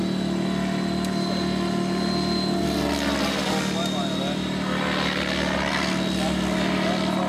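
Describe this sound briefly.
Thunder Tiger G4 radio-controlled helicopter in flight, its engine and rotors running steadily.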